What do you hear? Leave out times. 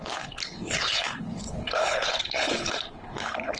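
Close-up chewing of a soft bun topped with passion fruit pulp.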